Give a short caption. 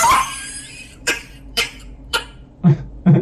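A man laughing: breathy exhalations and snorts.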